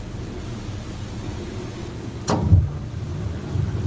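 A steady low hum, with one short spoken word about two and a half seconds in.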